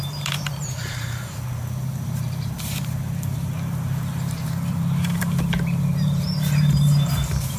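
Steady low engine drone that builds a little toward the end. Over it come a few light clicks as a knife cuts the plastic casing off a ham, and brief high bird chirps.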